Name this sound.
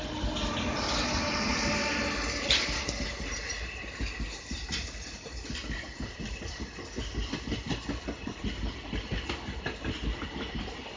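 train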